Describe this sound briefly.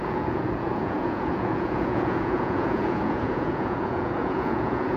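Freight train passing close by on the main line.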